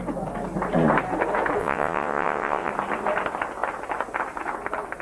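Hand clapping: a ragged, irregular patter of many separate claps, with a brief voice about half a second in.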